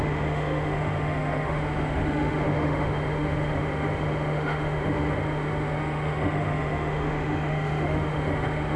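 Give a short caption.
A field-chopper-controlled Seibu New 2000 series electric train running at speed, heard from inside motor car KuMoHa 2463. The wheels and running gear give a steady rumble, with a low hum and a faint steady high whine over it.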